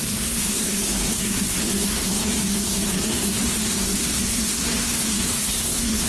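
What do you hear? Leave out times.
Compressed-air paint spray gun hissing steadily as it atomises paint, over a steady low hum.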